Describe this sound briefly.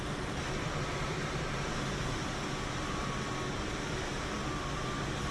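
Steady rush of air over a Schleicher K13 glider's canopy, heard inside the cockpit in flight.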